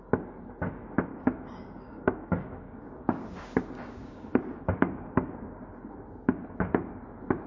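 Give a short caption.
Fireworks display.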